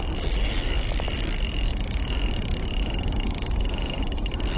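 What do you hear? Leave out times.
Shimano Vanford spinning reel's drag slipping steadily, giving line to a large bass that is pulling hard.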